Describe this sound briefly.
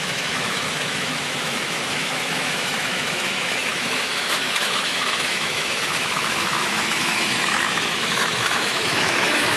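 Several battery-powered Plarail toy Shinkansen trains running at once on plastic track: a steady whir of small motors with a clatter of wheels over the track joints.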